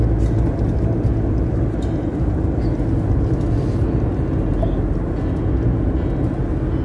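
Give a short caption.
Steady road and engine rumble of a moving car, heard inside the cabin.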